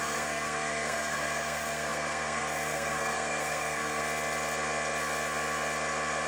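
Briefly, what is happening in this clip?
A small electric motor running steadily.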